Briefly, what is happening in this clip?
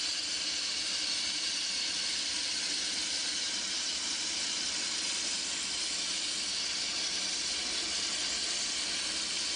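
Narrow-gauge steam locomotive 762.209 giving off a steady, loud hiss of steam over a low rumble, with no beat of exhaust chuffs.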